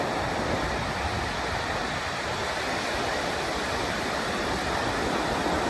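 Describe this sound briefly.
Ocean surf breaking and washing onto a sandy beach in a steady wash, with wind rumbling on the microphone.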